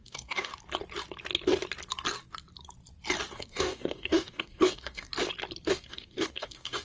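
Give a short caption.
Close-miked crunching bites and chewing of crispy, batter-coated Korean fried chicken, the crust crackling in rapid, dense crunches.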